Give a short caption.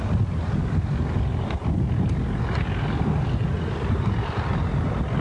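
Two Class 37 diesel locomotives with English Electric V12 engines working hard up a gradient with a heavy iron ore train: a steady low drone mixed with wind noise on the microphone.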